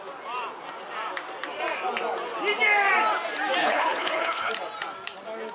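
Several men shouting and calling at once at a football match, their voices overlapping and growing loudest in the middle as an attack develops.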